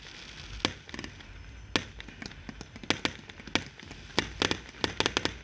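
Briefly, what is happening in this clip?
Fireworks display: rapid, near-continuous bangs of aerial shells and comets bursting.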